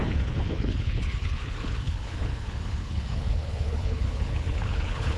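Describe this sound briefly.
Wind rushing over the microphone, with tyre noise and rattle from a Trek Rail 7 electric mountain bike riding fast down a downhill trail. The sound is a steady, loud rush with a deep rumble.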